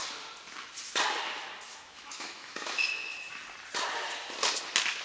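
Tennis balls being struck and bouncing on a court, heard as several irregular sharp knocks among footsteps, with a short high squeak about halfway through.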